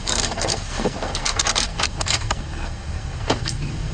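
Socket ratchet and extension clicking and clinking as they are fitted and worked on the swivel seat base's bolts. A close run of sharp metal clicks fills the first two and a half seconds, then two lone clicks come near the end.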